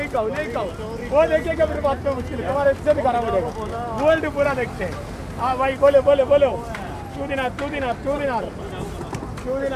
Government Ave, Manama, Bahreïn - Central market - Manama - Bahrain
Marché central de Manama - Bahrain
"Orange ! 2 Dinar !"